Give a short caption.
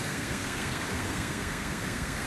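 Steady rushing noise of wind and distant surf on an open beach, with a low rumble of wind on the microphone.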